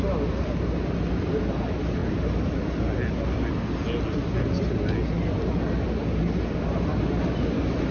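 Steady low rumble of a large coach bus engine idling at the curb, under indistinct voices of people on the sidewalk.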